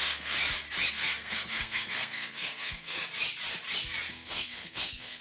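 Metal putty knife scraped hard back and forth over ceramic wall tiles coated with adhesion primer, in quick even strokes of about four a second. It is a force test of the primer's grip on the tile.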